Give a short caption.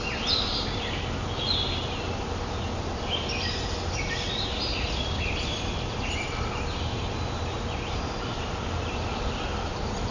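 Forest songbirds chirping and trilling, many short calls overlapping without a break, over a steady low rumble.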